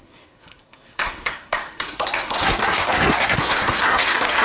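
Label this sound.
applause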